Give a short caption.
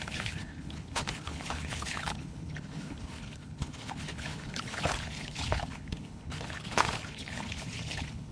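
A soaked, crumbly grey sandy block squeezed and broken in the hands over a basin of water. Wet grit and water pour and drip from it into the water in irregular bursts.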